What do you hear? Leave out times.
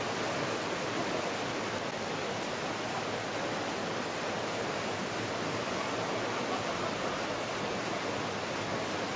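River in flood rushing and churning through the railings of a debris-clogged steel footbridge.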